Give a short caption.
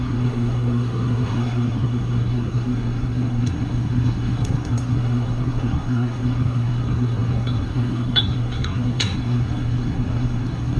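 Steady low electrical or motor hum of the machine shop.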